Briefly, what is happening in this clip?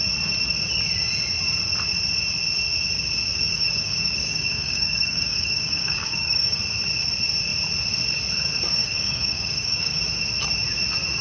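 Insects droning steadily in a continuous high-pitched whine, with a few faint clicks and short chirps scattered over it.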